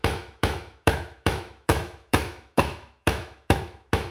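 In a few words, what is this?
hammer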